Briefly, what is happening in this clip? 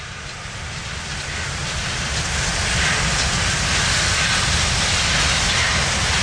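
Two SNCF 241 Mountain-type steam locomotives double-heading a passenger train, working steam as they approach. A rumble of wheels and exhaust grows steadily louder.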